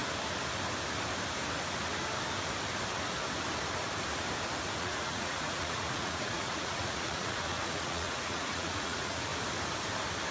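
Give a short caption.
Water rushing steadily over a wide, stepped rock cascade waterfall, an even, unbroken sound of falling water.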